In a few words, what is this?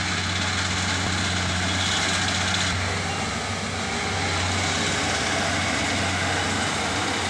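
combine harvester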